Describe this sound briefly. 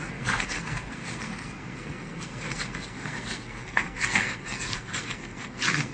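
Nylon straps and MOLLE webbing rustling and scraping in short, irregular bursts as a pouch strap is pulled and threaded through a backpack's webbing loops.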